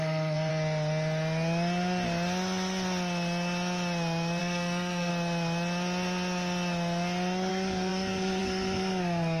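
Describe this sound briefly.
Stihl MS 881 two-stroke chainsaw on a Granberg chainsaw mill, running at full throttle under load as it rips a slab lengthwise through a huge willow log with a 64-inch bar and ripping chain.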